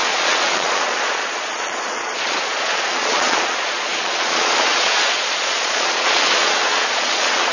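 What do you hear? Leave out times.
The fishing drone's propellers hum steadily over crashing surf.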